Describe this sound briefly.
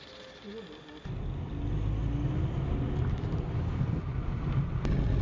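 A few high chirps, each falling in pitch, from birds over faint outdoor ambience.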